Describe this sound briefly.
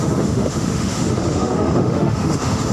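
Steady engine and road noise of a moving vehicle, mixed with wind noise, with a thin steady whine running through it.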